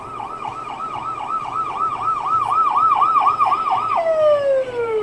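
Ambulance siren wailing in a fast warble, about four rises and falls a second, getting louder as it comes near; about three and a half seconds in it switches to one long tone sliding down in pitch.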